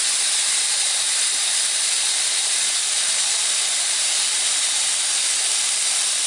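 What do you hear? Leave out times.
Plasma cutting torch running on a CNC cutter, a steady hiss from the cutting arc and its gas flow that holds unbroken throughout.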